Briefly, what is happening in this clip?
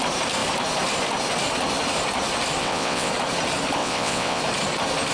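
Mitsubishi six-colour sheetfed offset printing press running: a steady mechanical clatter with rapid, regular ticking as sheets are fed through.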